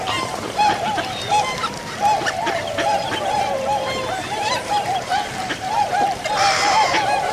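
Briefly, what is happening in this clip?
A flock of wintering waterfowl calling constantly, with many short, overlapping honks.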